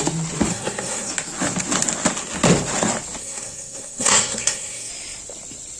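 Hands rummaging in a cardboard shipping box and handling the packaging, with small taps and scrapes throughout. There is a sharp knock about two seconds in and a second, softer knock about three and a half seconds in.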